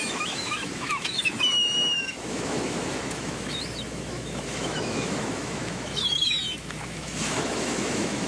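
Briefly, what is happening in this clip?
Ocean surf washing in waves, with small birds chirping and calling over it.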